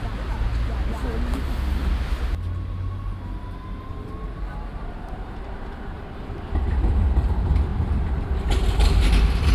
people and dogs, traffic and a passing by tram
soundmap nrw - social ambiences and topographic field recordings